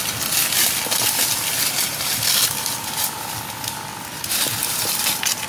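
Dry leaf litter crackling and rustling in many small irregular clicks as macaques move over it. A faint steady tone comes and goes in the background.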